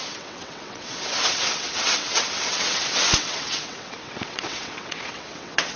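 Thin plastic bag crinkling and rustling in uneven bursts as a kitten scrabbles about inside it, with a few sharp clicks.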